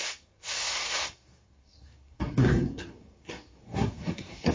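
Aerosol can of penetrating oil spraying in two short hissing bursts, the second longer at about two-thirds of a second, aimed at a seized seat-belt anchor bolt. From about two and a half seconds in come a series of knocks and clunks.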